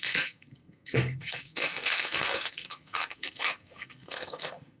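Upper Deck hockey card pack wrapper torn open and crumpled by hand: crackly rustling in irregular runs, with a short pause about half a second in, stopping about four and a half seconds in.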